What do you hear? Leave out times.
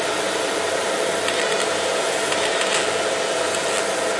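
Laser marking machine running as it marks a ball pen: steady fan-like whirring with one held mid-pitched buzz on top.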